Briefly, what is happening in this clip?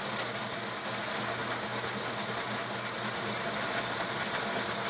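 South Bend metal lathe running steadily while a high-speed steel tool cuts grooves in a spinning 6061 aluminum part, with a high hiss of the cut that comes and goes.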